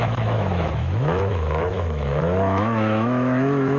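Nissan Hardbody off-road race pickup's engine revving hard at speed: a brief drop and rise in pitch about a second in, then the engine note climbs steadily as it accelerates.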